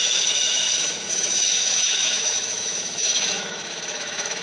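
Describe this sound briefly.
Bowl gouge cutting into a wood blank spinning on a Laguna 1836 wood lathe.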